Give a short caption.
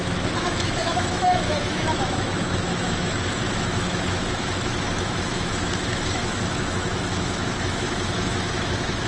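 Steady low drone of engines idling, an even hum that holds without change, with scattered distant voices over it.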